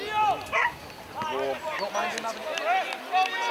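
A dog barking in short, irregular barks, mixed with men's voices calling out across a football pitch.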